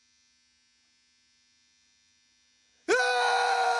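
A faint steady hum, then about three seconds in a sudden loud, high yell held on one pitch.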